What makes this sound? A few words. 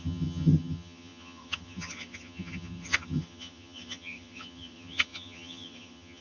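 handling noise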